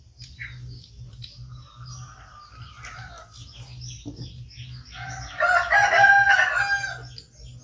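A rooster crowing once, a steady call of about a second and a half in the second half; fainter bird calls come before it.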